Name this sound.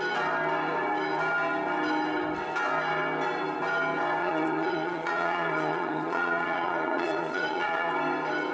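church bells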